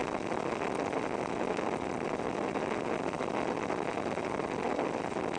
Mont-Saint-Guibert, Belgique - The dump
This is the biggest dump of Belgium. There's a leakage in a biogas pipe.